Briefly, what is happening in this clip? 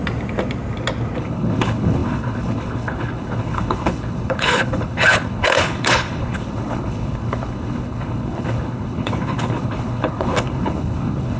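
Small cordless screwdriver driving a Phillips screw into a motorcycle-fairing speaker adapter in short bursts.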